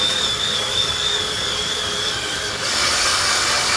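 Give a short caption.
Cordless drill boring holes into the steel frame, a steady motor whine.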